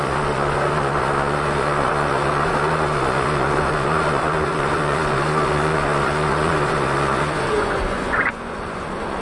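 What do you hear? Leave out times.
Yamaha Mio Sporty scooter's air-cooled single-cylinder four-stroke engine, running on diesel-grade engine oil, accelerating hard.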